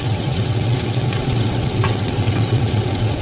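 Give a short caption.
Chopped onion sizzling steadily in hot oil in a pot, with scattered sharp clicks and scrapes as a wooden spatula stirs it. A steady low hum runs underneath.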